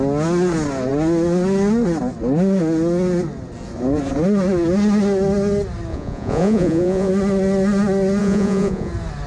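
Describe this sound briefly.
An 85cc two-stroke motocross bike's engine being ridden hard. Its pitch climbs steeply and drops off again and again as the rider accelerates, shifts and rolls off the throttle.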